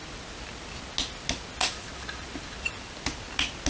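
Metal-on-metal clicks from a harmonic balancer (ATI Super Damper) being worked by hand on an LS engine's crankshaft snout around the installation tool's threaded rod: about seven sharp, irregular clicks, the loudest about one and a half seconds in.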